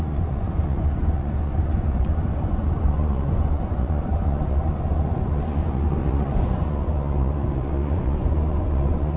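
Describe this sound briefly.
Steady low rumble of road and engine noise inside the cabin of a moving vehicle.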